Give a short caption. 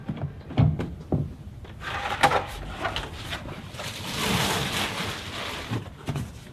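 Clear plastic protective seat covers crinkling and rustling as they are pulled off a new car's seats, and cardboard protectors rustling as they are lifted out, with a few sharp thunks along the way.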